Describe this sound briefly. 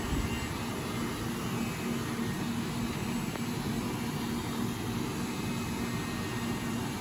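Deckel FP 5 CC CNC universal milling and drilling machine running behind its closed guard: a steady, even machine noise with faint steady tones and no distinct cutting strikes.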